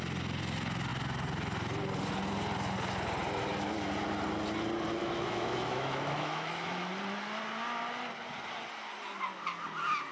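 A V-22 Osprey tiltrotor flying past, its two large proprotors and engines making a loud, deep, throbbing drone. The pitch of the drone rises and then falls as the aircraft banks and turns away, and it fades over the last few seconds, with a few short sharp sounds near the end.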